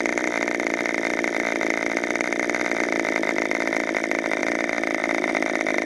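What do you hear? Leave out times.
C.F. Lee–modified K&B .61 two-stroke glow-fuel model airplane engine running steadily with its propeller turning.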